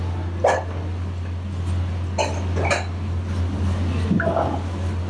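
A deep fryer of oil with vegetable turnovers frying: a steady low hum under a faint even hiss, broken by a few short sharp sounds about a half, two, two and a half and four seconds in.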